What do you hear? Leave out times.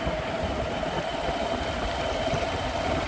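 Motorcycle riding along a road: engine running under steady wind and road noise on the microphone.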